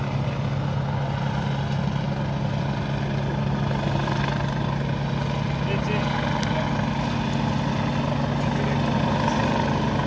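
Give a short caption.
Helicopter flying at a distance, its rotor and engine a steady drone with a low hum.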